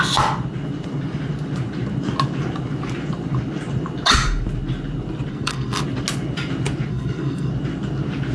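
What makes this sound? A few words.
spoon and saucepan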